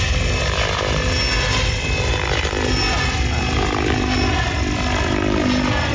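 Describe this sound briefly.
Radio-controlled helicopter in flight: a steady motor and rotor whine, with several brief swells of blade noise as it swoops and flips.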